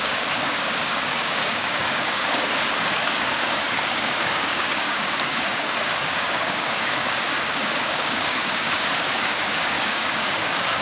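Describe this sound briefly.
River rapids: water rushing and churning white through a narrow chute between large rocks.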